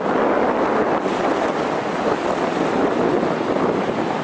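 Strong wind rushing over the microphone with surf breaking and washing up the shore: a steady, loud rush.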